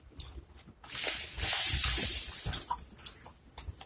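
Close-miked chewing of a pulled pork sandwich, with small wet mouth clicks, and a loud hiss of about two seconds in the middle.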